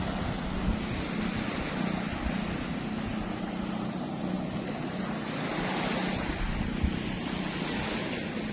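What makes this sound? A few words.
waves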